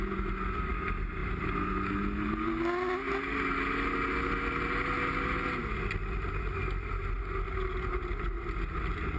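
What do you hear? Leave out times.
Ski-Doo MXZ X 850 E-TEC snowmobile's two-stroke twin engine running at trail speed. Its pitch climbs and falls several times as the throttle is opened and eased, over a steady rushing noise.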